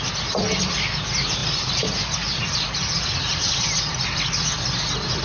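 Birds chirping, many short high chirps overlapping throughout, with one louder short falling call about half a second in and a fainter one a little later, over a steady low hum.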